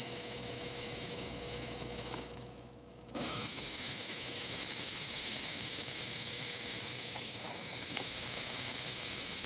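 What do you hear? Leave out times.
A rattlesnake's tail rattle buzzing.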